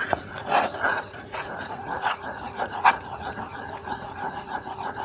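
Wooden spoon stirring milk, melted butter, sugar and cocoa in an enamel saucepan, with irregular scrapes and knocks against the pan, over a steady background hiss and low hum.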